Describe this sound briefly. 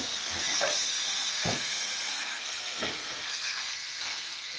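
Oxy-fuel cutting torch hissing steadily as its flame cuts through thick truck spring steel, throwing sparks.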